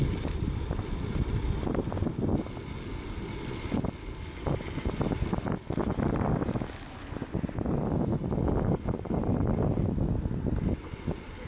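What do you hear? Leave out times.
Wind rushing over the microphone of a bike-mounted camera as a road bike descends at speed, with irregular knocks and rattles throughout from the bike and camera running over the road surface.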